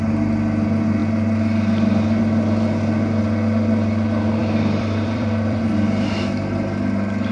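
Electric motor of a vertical piston sausage stuffer running with a steady hum while the piston travels back up the cylinder, cutting off at the very end.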